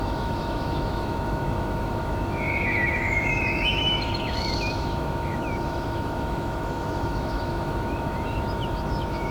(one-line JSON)
{"title": "Wellington Sq., Oxford, UK - early birds, ventilation, night", "date": "2014-03-13 03:45:00", "description": "for some reason, blackbirds started to sing deep at a cold and foggy night.\nAfter a minute, a ventilation from an opposite basement started to hum.\n(Sony PCM D50)", "latitude": "51.76", "longitude": "-1.26", "altitude": "65", "timezone": "Europe/London"}